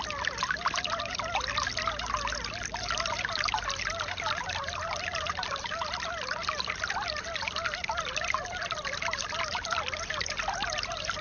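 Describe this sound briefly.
Steady sound of water pouring and trickling.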